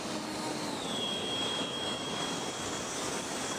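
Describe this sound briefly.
Air rushing over the microphone of a Bixler foam RC plane's onboard camera in flight.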